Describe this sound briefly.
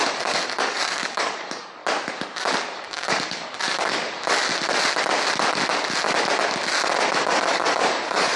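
Category 2/3 consumer fireworks firing in quick succession: a dense run of sharp bangs with crackling stars.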